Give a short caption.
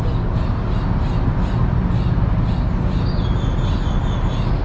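Steady low rumble of an idling car.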